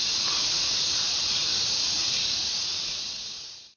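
Insects shrilling steadily at a high pitch, one unbroken hiss-like chorus that fades out just before the end.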